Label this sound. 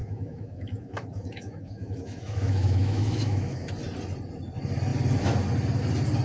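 engine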